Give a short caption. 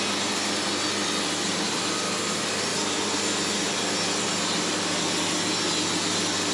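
A motor-driven machine running steadily with a constant hum.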